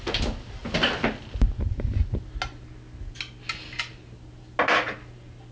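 Kitchen handling noises: a run of soft knocks and rustles for the first two seconds or so, then a few light clicks and one louder knock about five seconds in, over a faint steady hum.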